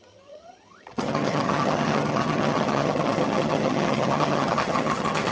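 The JGAurora A7 3D printer's filament feeder motor: a short rising whine, then about a second and a half in a loud, steady mechanical whirr that cuts off suddenly near the end. The feeder started on its own, which the owner puts down to the spool holder's weight pressing it down.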